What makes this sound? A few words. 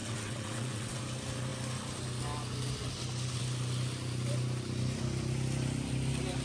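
motor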